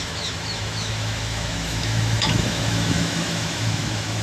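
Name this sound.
bird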